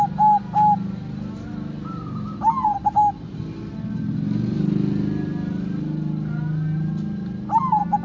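White zebra dove (perkutut) cooing: three short phrases of quick clipped notes, near the start, about two and a half seconds in and near the end. Under them runs a steady low rumble.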